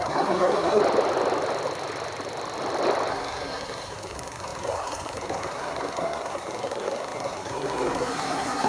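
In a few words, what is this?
train horn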